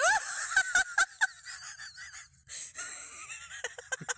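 A woman laughing hard: a rising squeal at the start, then wheezy, breathy laughter, breaking into a quick run of short bursts near the end.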